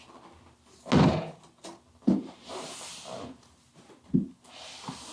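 A large cardboard computer box is set down on a wooden desk with a heavy thump about half a second in. Two lighter knocks follow, along with the scrape of cardboard sliding across the desktop.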